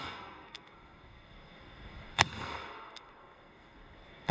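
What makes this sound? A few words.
revolver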